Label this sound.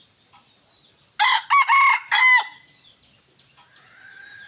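rooster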